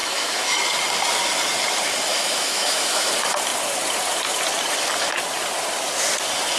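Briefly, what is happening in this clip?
Outdoor rural ambience: a steady hiss with faint high insect-like tones and a few sharp, scattered clicks.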